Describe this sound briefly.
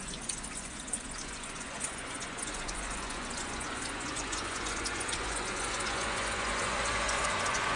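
Water trickling steadily.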